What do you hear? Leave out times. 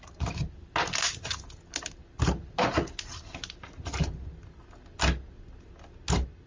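Thick slime being squeezed and pressed in the hands, giving sharp irregular clicking pops and squelches.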